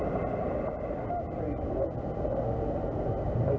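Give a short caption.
Outdoor background noise with indistinct voices and chatter, interrupted by a few abrupt cuts.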